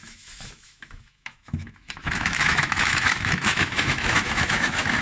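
Brown paper bag of chopped collard greens and seasoned salt being shaken hard, paper and leaves rustling and crackling loudly, to coat the greens. The shaking starts about two seconds in, after a few light rustles of the bag being handled.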